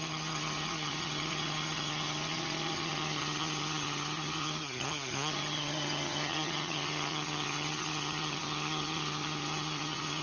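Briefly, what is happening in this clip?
Stihl MS 660 two-stroke chainsaw fitted with a ripping chain, cutting lengthwise along a larch log. The engine runs at high speed under load, its pitch dipping briefly and picking back up several times.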